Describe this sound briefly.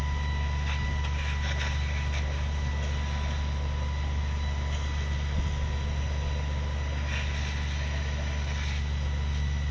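Fire truck's diesel engine running steadily while it pumps water, a constant low drone with a faint high whine above it.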